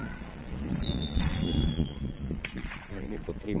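A brief high-pitched squeal, a thin, slightly falling whistle-like tone lasting about a second, starts about a second in over steady low background noise. A man's voice follows near the end.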